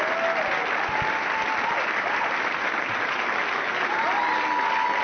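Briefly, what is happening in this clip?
Audience applauding steadily, with scattered cheers and whoops rising above the clapping, as a performer is welcomed to the stage.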